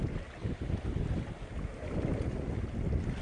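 Wind blowing across the microphone, an uneven low rumble that rises and falls in gusts.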